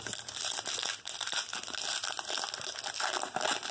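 Foil trading-card pack crinkling and tearing as it is pulled open by hand, a run of irregular sharp crackles.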